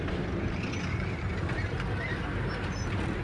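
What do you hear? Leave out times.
Steady low hum and rumble of a moving fairground kiddie ride, with people chattering in the background.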